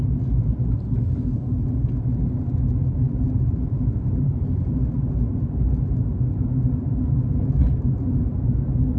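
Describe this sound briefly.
Steady engine and road noise heard inside a car cabin while driving along a highway: an even low rumble with a constant hum.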